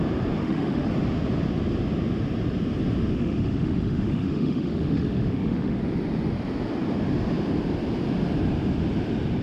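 Ocean surf washing up the beach, mixed with wind rumbling on the microphone: a steady, even rush of noise.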